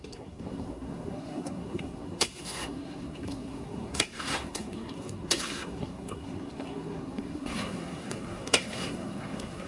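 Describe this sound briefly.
Metal spatula stirring and scraping crocodile meat in a steel wok, with about a dozen sharp, irregular knocks of the spatula on the pan. Steady sizzling of the meat frying runs underneath.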